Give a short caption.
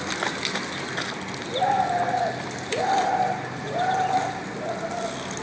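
A dove cooing.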